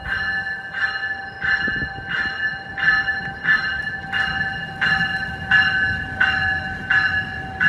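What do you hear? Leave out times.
GO Transit bi-level commuter train and its diesel locomotive passing along the platform.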